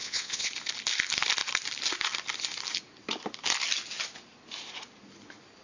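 Foil wrapper of a 2012 Topps Finest football card pack being torn open and crinkled by hand. The crinkling runs for about three seconds, with a shorter burst about three and a half seconds in.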